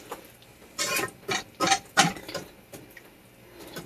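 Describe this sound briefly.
Silicone spatula stirring a thick chicken-and-rice casserole in a stainless steel pan: faint, irregular scrapes and taps against the pan, in short bouts with quiet pauses between.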